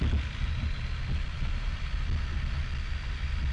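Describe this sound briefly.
International Harvester tractor's engine running steadily as it drives across a rough, wet field, with a low rumble throughout.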